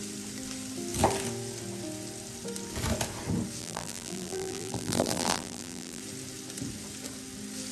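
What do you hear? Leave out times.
Vegetables sizzling in oil in a frying pan while being stirred, with the clicks of a utensil against the pan.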